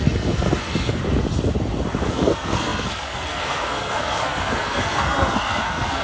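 Airbus A320 jet engines heard from the runway side as the airliner rolls out after landing. The engine noise grows louder and brighter about one and a half seconds in and then holds steady, with wind gusting on the microphone.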